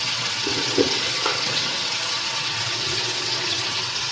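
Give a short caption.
Sliced onions frying in hot oil in a steel kadai.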